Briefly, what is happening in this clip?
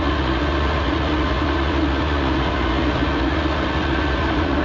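Fendt 828 Vario tractor driving across a field, its engine and driveline heard close up from under the front axle.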